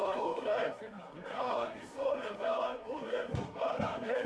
Raatin stadion, Oulu, Finland - AC Oulu supporters singing and chanting
Supporters of football team AC Oulu singing and chanting during the first division match between AC Oulu and Jaro. Zoom H5, default X/Y module.
Pohjois-Pohjanmaa, Manner-Suomi, Suomi